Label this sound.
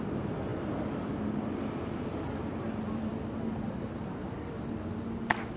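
rifle drill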